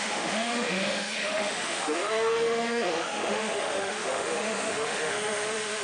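Motocross bike engines revving hard as the bikes race over the dirt track. Several engine notes overlap and their pitch keeps rising and falling with the throttle.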